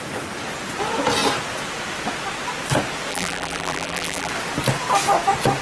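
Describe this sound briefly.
Chickens clucking now and then, among scattered sharp taps and clicks.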